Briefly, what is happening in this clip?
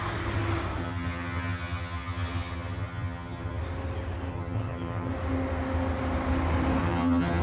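Road traffic passing on a highway, a rushing noise with a low engine rumble and hum.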